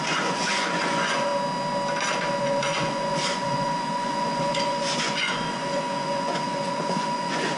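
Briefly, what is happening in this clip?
Light clicks and scrapes of steel tubing being handled against a welded steel saw stand, over a steady hum.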